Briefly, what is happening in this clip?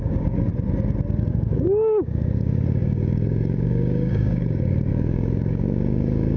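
2015 Indian Chief Vintage's Thunder Stroke 111 V-twin engine pulling away and accelerating.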